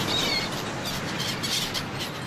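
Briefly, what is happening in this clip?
A quick run of different animal sounds.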